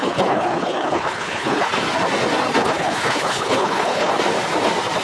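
Jet engines of an Airbus A320-family airliner running at taxi power close by: a steady rush of noise with a faint high whine.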